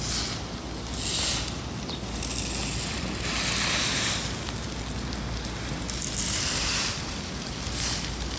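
Soft rustling swishes, a few in a row at uneven intervals, with a faint steady low hum underneath.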